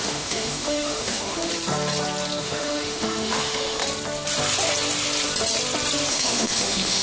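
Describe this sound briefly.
Sliced onions frying in hot oil in a metal kadai, sizzling steadily, with a metal ladle scraping and clinking against the pan.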